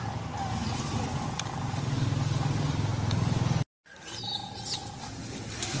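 A low, steady mechanical hum, like an engine running nearby, with a few faint clicks over it. It cuts out completely for a moment about three and a half seconds in and comes back quieter.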